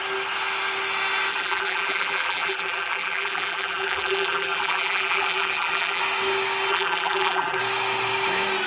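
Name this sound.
router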